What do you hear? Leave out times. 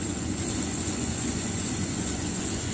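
Lego Technic V16 engine model and gearbox driven by an electric motor on high voltage, the pistons and gears running with a steady mechanical whirr and clatter. Its speed and loudness change in steps several times as the gearbox is shifted by hand, with short clicks from the shift lever.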